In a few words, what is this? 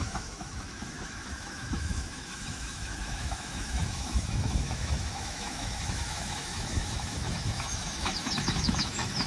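steam locomotive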